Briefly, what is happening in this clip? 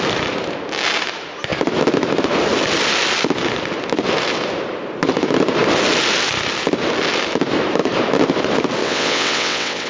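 Professional aerial fireworks display: a rapid, near-continuous run of shell bursts and launches over steady crackling, with only brief lulls.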